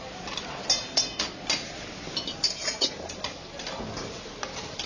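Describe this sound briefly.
Long metal spatulas scraping and clanking against iron karahi woks as mutton fries with a steady sizzle over wood fires; the strikes come irregularly, in quick clusters at times.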